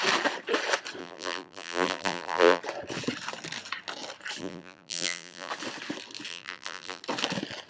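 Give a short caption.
Inflated latex twisting balloons being rubbed and twisted in the hands, an irregular crinkly rubbing of latex on latex as pinch twists are made.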